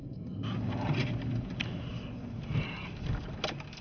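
Car moving slowly, engine and road noise heard inside the cabin. The noise gets fuller about half a second in, and there are a few sharp clicks near the end.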